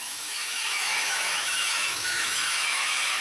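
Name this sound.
welder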